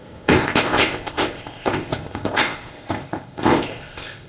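TMMP motorcycle roller chain with freshly crimped links rattling and clinking as it is handled and flexed in the hand on the workbench: a run of irregular metallic clicks starting about half a second in.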